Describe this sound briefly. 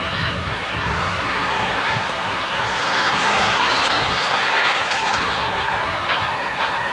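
Norfolk & Western J-class steam locomotive 611 and its passenger train rolling in over yard switches.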